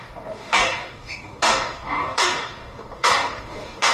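Lightsaber blades clacking together in a steady exchange of strikes: five sharp hits, a little under a second apart, each with a short ringing decay.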